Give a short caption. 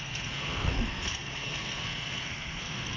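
Street ambience: a steady low rumble of passing traffic, broken by several short bursts of rapid high-pitched rattling.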